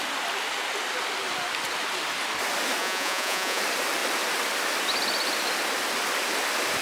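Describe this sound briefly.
Steady rushing of a flowing river.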